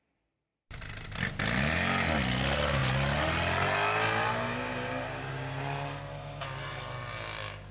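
A car engine revving up and down, then running on more evenly as it fades away.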